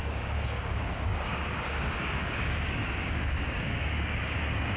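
Wind buffeting the microphone with a steady rumble, over waves breaking on a sandy beach.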